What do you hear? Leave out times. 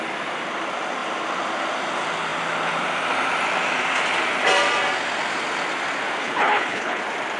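Street traffic noise: vehicle engines running and passing.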